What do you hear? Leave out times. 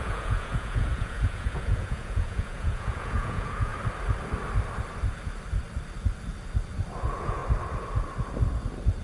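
Deep, pulsing low rumble from the soundtrack of a lunar module ascent stage lifting off the Moon.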